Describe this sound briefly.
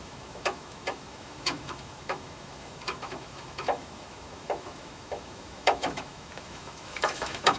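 Screwdriver turning screws in a metal amplifier case: scattered sharp clicks and metallic taps as the tip seats in the screw heads and the screws turn.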